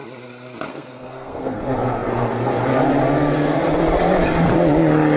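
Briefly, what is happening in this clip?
Rally car engines running hard on a wet tarmac stage, revs rising and falling through gear changes across several passes.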